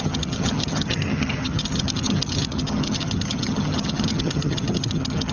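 Low rumble of a battery-powered mobility vehicle rolling along, with many small clicks and rattles throughout.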